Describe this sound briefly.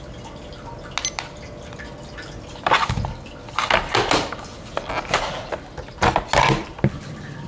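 Stainless-steel and plastic kitchen scale being handled and taken apart: a few light clicks.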